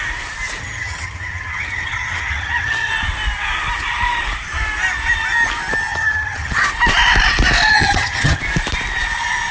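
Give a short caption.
Several gamefowl roosters crowing, their calls overlapping one after another throughout.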